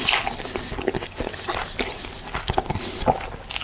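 A man chewing a mouthful of soft bun and turkey burger with cheese close to the microphone: a run of short moist mouth clicks, the loudest about a third of a second in.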